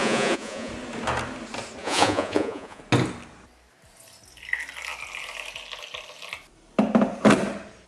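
Making a cup of tea: an electric kettle's switch clicks, then water pours and splashes. A longer pour follows in the middle, and two knocks near the end as things are set down on the worktop.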